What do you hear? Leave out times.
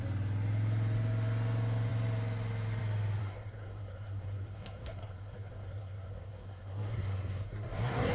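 ATV engine idling as it warms up in the cold, revved up a couple of times.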